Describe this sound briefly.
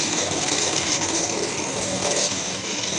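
Vibratory plate compactor's small petrol engine running steadily as the plate compacts sandy ground.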